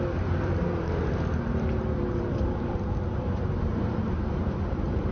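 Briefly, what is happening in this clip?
Mercedes C63 AMG's 6.2-litre V8 heard from inside the cabin as it is driven hard on track. Its pitch rises as it accelerates through the gears and falls as it slows for corners, several times over, above a steady rumble of tyre and road noise.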